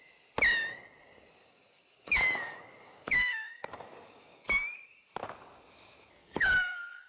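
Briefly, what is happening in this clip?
A Saturn missile battery firing its small rockets.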